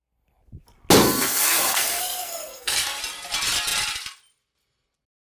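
A glass pane shattering as a heavy steel-based T.E.D.D. distraction device is thrown through it: a sudden loud crash about a second in, then breaking glass falling and tinkling, with a second surge of crashing glass near three seconds in.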